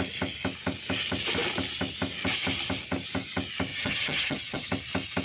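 Steam wand of a KitchenAid Artisan espresso machine frothing milk in a stainless pitcher, its tip held just under the surface to stretch the milk. A steady hiss runs under a fast, even pulsing of about six pulses a second.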